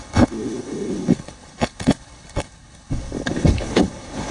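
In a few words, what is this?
car door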